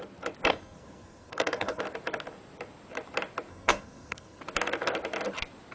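Basin wrench turning a faucet mounting nut counterclockwise: its serrated jaws click and rattle against the nut in two bursts of rapid clicks, each about a second long, with single clicks between.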